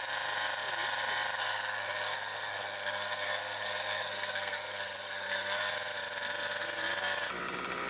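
Modified OBR 29.5 cc two-stroke petrol engine of a 1/5-scale RC monster truck idling steadily through its tuned exhaust pipe, its note shifting near the end.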